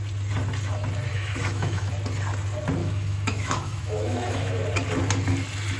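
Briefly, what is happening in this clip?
Chicken pieces sizzling as they fry in oil and masala in a metal kadai, stirred with a flat metal spatula that scrapes and knocks against the pan many times. A steady low hum runs underneath.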